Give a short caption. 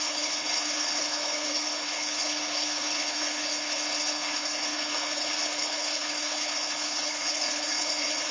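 CNC router spindle running steadily as its bit carves relief into MDF board: a constant whine over continuous cutting noise.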